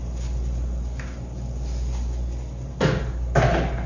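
Steady low hum under quiet kitchen handling, with a few faint clicks; about three seconds in, a brief rustling scrape as cinnamon sugar is spread by hand over a freshly fried buñuelo on a plate.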